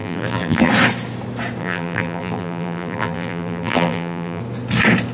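Kitchen knife chopping raw potato and striking a plastic cutting board: three sharp knocks, one about half a second in and two near the end about a second apart.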